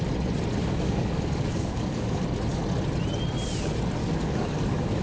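Junkers Ju 52's three radial engines running at low power as it taxis on the ground, heard as a steady, heavy rumble inside the cabin. A faint short whine rises and falls about three seconds in.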